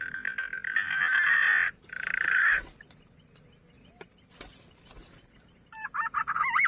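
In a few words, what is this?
green pigeon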